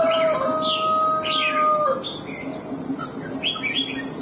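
A rooster crowing, its long held final note running about two seconds and dropping away at the end. Small songbirds chirp in short calls throughout, over a steady high insect drone.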